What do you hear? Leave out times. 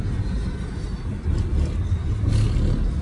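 Steady low rumble of road and engine noise heard from inside a car cruising on a highway.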